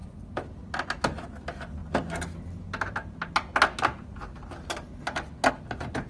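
Small Torx screws clicking and tapping against the PS4's metal shield as they are handled by hand: a run of irregular light clicks.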